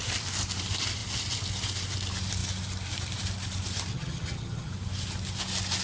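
Puppies scampering over dry leaves and dirt, with light rustling and pattering of paws over a steady low hum that stops near the end.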